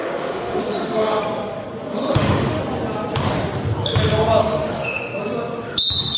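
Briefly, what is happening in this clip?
Basketball dribbling on a hardwood gym floor, echoing in a large hall.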